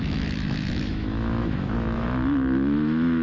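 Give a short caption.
Motocross bike's engine revving hard and easing off as it is ridden around a dirt track, its pitch climbing steeply and dropping back several times as the throttle is opened and shut.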